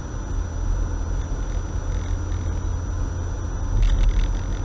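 Car engine and road noise heard from inside the cabin: a steady low rumble, with a brief louder thump about four seconds in.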